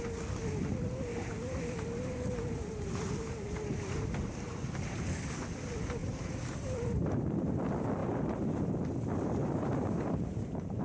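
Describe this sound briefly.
Wind buffeting the microphone and water washing past the hull of a sailboat under way, a continuous loud rush.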